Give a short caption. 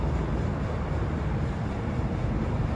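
Steady low mechanical rumbling drone, unchanging in level and pitch.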